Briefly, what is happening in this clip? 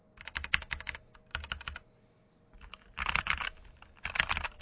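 Typing on a Feker JJK84 75% mechanical keyboard with Gateron Milky Yellow linear switches and XDA-profile keycaps. The keystrokes come in short bursts separated by brief pauses.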